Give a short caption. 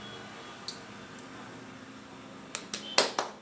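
Hands kneading jowar flour dough in a steel plate.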